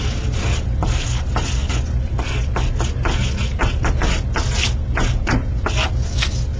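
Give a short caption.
Sharpie marker drawn across a sheet of paper in many short, irregular strokes as letters are written, over a steady low hum.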